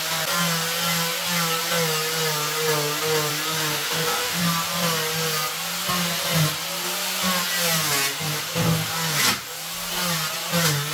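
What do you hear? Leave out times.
Handheld electric sander running on wooden boards: a steady motor whine whose pitch wavers as the tool is pushed along.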